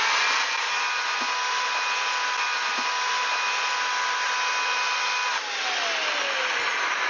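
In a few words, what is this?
chainsaw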